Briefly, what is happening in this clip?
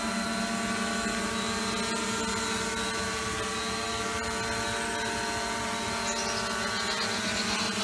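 DJI Mavic Air 2 quadcopter's propellers whining steadily as it descends on Return to Home, a little louder as it nears the ground.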